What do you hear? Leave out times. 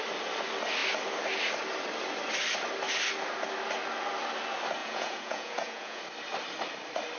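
Two coupled TGV high-speed trainsets, one a double-deck TGV Duplex, passing close by: a loud steady rolling rumble with rapid clickety-clack from the wheels.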